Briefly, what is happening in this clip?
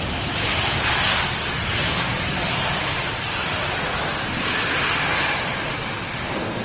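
Jet engines of an Airbus A319 rolling out on the runway after landing, a steady broad rush.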